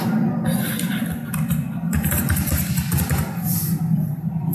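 Typing on a computer keyboard: a quick run of irregular key clicks over a steady low hum.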